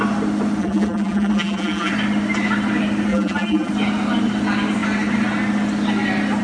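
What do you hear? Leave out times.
Speed Queen front-load washer with its drum spinning, giving a loud, steady hum that does not change.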